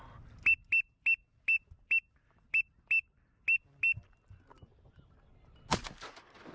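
A duck whistle call blown in nine short, sharp, high toots, followed about two seconds later by a single shotgun blast.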